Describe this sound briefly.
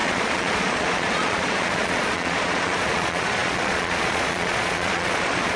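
Rain falling hard, a steady even hiss that does not let up.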